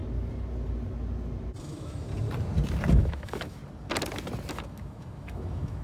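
A low steady hum, then one heavy thud of a car door about halfway through, followed by a short burst of rustling and clatter at the car's open cargo area.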